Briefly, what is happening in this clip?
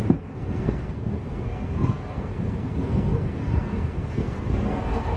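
Passenger train coaches running along the track: a steady rumble of wheels on rails, with occasional clicks and knocks.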